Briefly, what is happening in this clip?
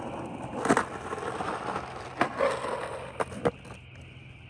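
Skateboard wheels rolling on rough asphalt. Repeated sharp clacks and scrapes come as the board pops onto a concrete curb, slides along it and lands, many times over.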